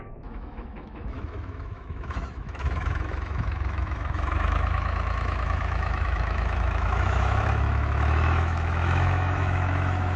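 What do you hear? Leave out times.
Swaraj tractor's diesel engine running hard as the tractor drives through soft desert sand, its pitch and load shifting.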